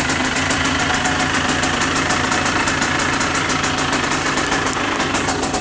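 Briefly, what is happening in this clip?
2002 Aprilia RS 50's 50 cc two-stroke single with an Arrow exhaust idling in neutral.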